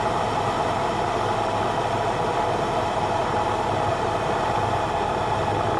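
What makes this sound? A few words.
airplane engine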